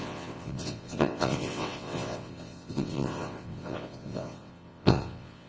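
Tongs stirring and scooping dry soap curls in a glass vase: crisp rustling and crunching of the shavings, with several sharp clinks of the tongs against the glass, the loudest near the end.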